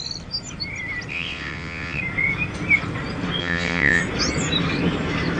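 Birds chirping and singing in short, high, varied calls over a low, steady rumble that slowly grows louder from about halfway through.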